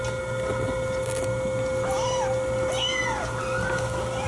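Kittens mewing: about four short, high, rising-then-falling mews in the second half, over a faint steady hum.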